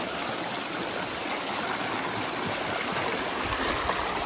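Shallow rocky stream running, water splashing down a small cascade between boulders in a steady rush.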